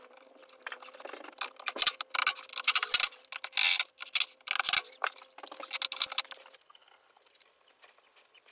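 Scraping, clicking and a few knocks of a painted wooden tray and board being handled and fitted against a shelving cabinet. They come in clusters over about five seconds, with a faint steady hum behind them, then fade to occasional light ticks.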